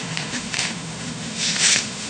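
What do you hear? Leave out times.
Tarot deck being shuffled by hand.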